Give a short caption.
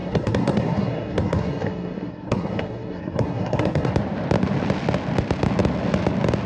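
A fireworks display: a string of sharp bangs and crackles over a continuous echoing rumble.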